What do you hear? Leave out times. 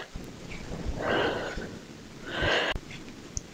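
Hands kneading pizza dough on a floured work surface.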